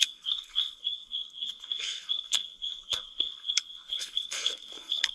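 A high-pitched chirp from a forest animal, repeated evenly about five times a second. Over it come clicks and wet mouth sounds of someone biting and chewing wild honeycomb.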